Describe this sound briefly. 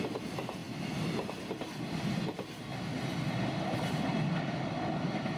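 JR Freight EF200 electric locomotive approaching with a steady whine that grows louder.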